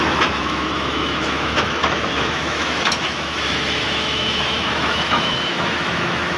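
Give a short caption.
Crawler excavator's diesel engine running steadily under load while its bucket digs and scrapes through red soil and broken rock, with scattered knocks of stone.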